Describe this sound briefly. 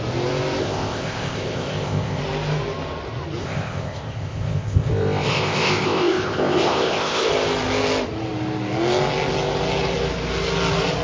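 Monster truck engines, supercharged V8s, revving hard as the trucks race, the pitch climbing and dropping several times as they throttle up and back off.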